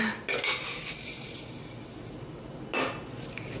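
Metal spoon clinking against metal tea tins while loose-leaf tea is scooped from one tin into another: a sharp clink about half a second in, a soft dry rustle of leaves, then a louder ringing clink near three seconds.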